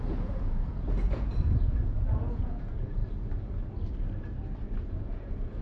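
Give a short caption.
Wind rushing over a GoPro microphone and bicycle tyres rolling on asphalt during a street ride, with indistinct voices of passersby.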